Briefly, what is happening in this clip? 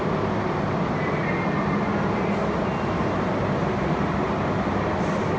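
R32 subway train standing at an underground platform, running with a steady hum.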